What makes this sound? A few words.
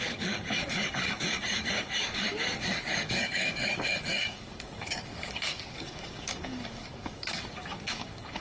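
hand saw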